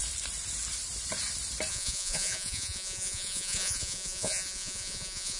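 Masala-coated okra sizzling as it fries in oil in a wide metal pan. It is stirred constantly on a low flame, with the scrape and tap of a wooden spatula about every second.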